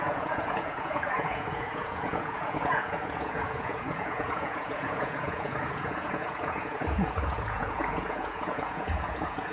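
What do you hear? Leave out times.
Muddy floodwater rushing in a steady, continuous gush as it flows over the ground.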